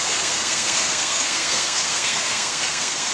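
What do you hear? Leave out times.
Rain falling steadily onto a shallow muddy puddle, the drops splashing on the water's surface.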